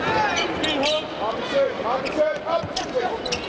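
Basketball being dribbled on a hardwood court, with voices shouting from the court and bench over the arena crowd.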